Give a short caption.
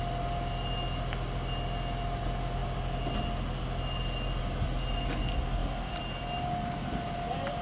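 LTG Link 620M diesel multiple unit standing with its engine idling: a steady low hum with a constant mid-pitched tone.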